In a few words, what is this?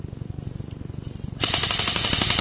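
airsoft gun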